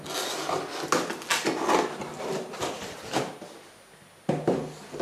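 Cardboard shipping box being handled and moved: rubbing and scraping of cardboard with clicks and knocks, then a few sharper knocks against the wooden table near the end.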